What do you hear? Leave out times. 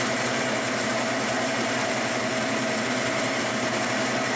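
Metal lathe running steadily in reverse in back gear, its motor and gearing turning the spindle to back a threading die off a freshly cut thread. The sound starts at once.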